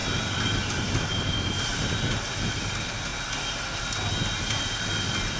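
Southern Railway No. 630 steam locomotive moving slowly along the track: a steady low rumble with a few thin, steady high-pitched tones ringing over it.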